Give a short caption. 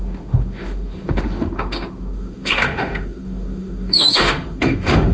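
A steady low hum, the bass-like thumping that is being tracked down, under several bursts of scraping and rustling.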